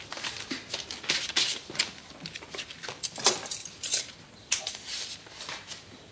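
Sheets of typewritten paper rustling as they are handled and gathered into a stack, in irregular crisp rustles with a few sharper taps.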